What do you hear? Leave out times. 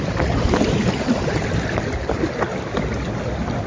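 Wind rushing over the phone's microphone.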